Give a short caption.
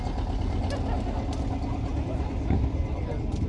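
Engines of slow-moving parade vehicles, a pickup truck and an old tractor towing a wagon, running close by with a steady low rumble, over crowd voices.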